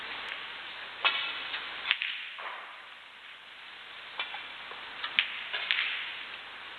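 Snooker balls clicking: a cue tip striking the cue ball and balls knocking together, a few short sharp clicks over a low, steady hall hiss.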